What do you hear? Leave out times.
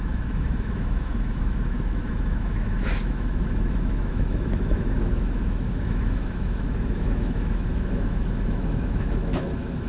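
A tour boat's motor running steadily as a low drone.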